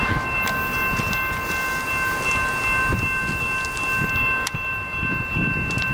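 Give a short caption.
Freight train locomotive and cars running by with a rough, uneven rumble and scattered knocks and rattles. A steady high-pitched whine of several held tones sits over it.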